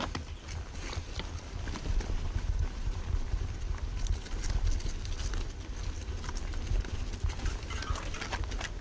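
Mountain bike riding over a rough trail: wind rumbling on the microphone, with scattered clicks, ticks and rattles from the bike and loose stones, a little louder about one and a half to four and a half seconds in.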